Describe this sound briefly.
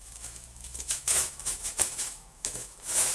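Bubble wrap and plastic packaging crinkling and rustling in quick irregular bursts as it is handled and pulled open by hand.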